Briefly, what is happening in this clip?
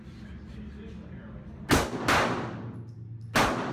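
Pistol shots fired mostly in quick pairs, in several strings with short pauses between them. Each shot echoes off the walls of the indoor range.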